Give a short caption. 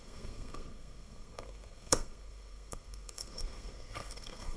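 Precision craft knife scratching and picking at the silver-lined milk carton plate, cutting away the carton's silver layer so those areas print dark. A few sharp clicks come through.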